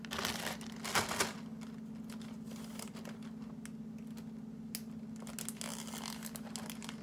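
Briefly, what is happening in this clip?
Lettuce leaves being torn by hand, giving crisp tearing and crinkling rustles scattered throughout.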